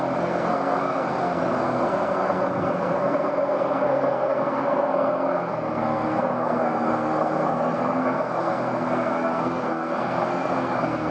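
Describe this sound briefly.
Sea-Doo personal watercraft engine running under way, its pitch stepping up and down with the throttle, over a steady rush of water against the hull.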